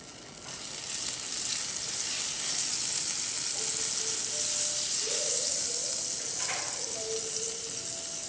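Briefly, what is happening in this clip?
Vegan butter sizzling as it melts in a hot nonstick frying pan.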